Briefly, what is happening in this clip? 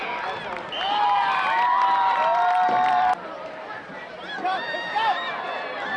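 A crowd shouting and cheering, with many high voices calling out over one another.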